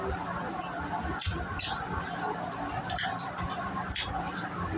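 Eating by hand with the mouth close to the microphone: about six short, sharp wet smacks of chewing and picking at food, roughly one a second, over a faint steady high whine.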